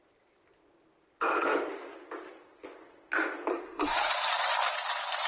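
Yogurt and water being shaken hard in a plastic shaker to make thin buttermilk: a steady, faint rattling hiss from about four seconds in. Before that comes a second or so of silence, then a few short, faint noises.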